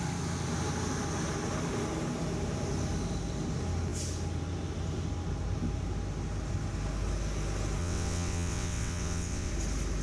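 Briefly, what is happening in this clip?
Road traffic with heavy trucks passing: a steady low engine rumble throughout.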